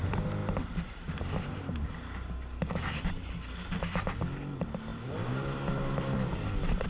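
Sea-Doo personal watercraft engine running under way, its pitch rising and falling several times as the throttle is worked, longest near the end. Sharp splashes and slaps of the hull on rough water cut in throughout.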